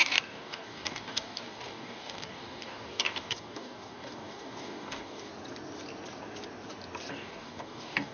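A few scattered, faint clicks and light metal taps from handling a machined aluminium block with a steel rod set through its centre hole, over quiet shop background.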